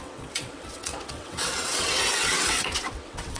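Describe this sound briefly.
A sliding paper trimmer's blade drawn along its rail, cutting through a sheet of paper.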